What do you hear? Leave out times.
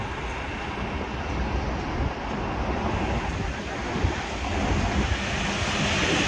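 City traffic noise.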